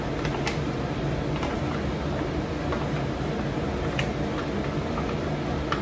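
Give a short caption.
Meat sauce with hotdog cooking in a frying pan: scattered, irregular light pops and ticks over a steady low hum.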